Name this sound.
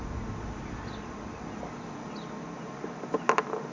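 tool handling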